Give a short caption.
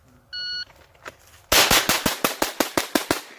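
A shot-timer beep.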